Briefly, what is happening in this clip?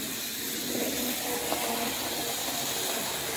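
N-scale model electric locomotive running around its track pulling its coaches, its small motor giving a faint steady whine over a constant hiss.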